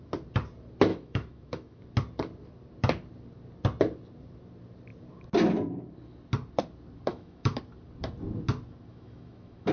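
Basketball bouncing on a gym floor, struck in quick successive dribbles that echo around the hall. About five and a half seconds in, a louder, longer bang as the shot strikes the rim and backboard, then the dribbling resumes.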